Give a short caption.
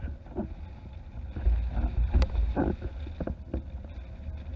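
Wind buffeting the microphone in a steady low rumble over the hiss and spray of a windsurf hydrofoil's mast cutting through choppy water.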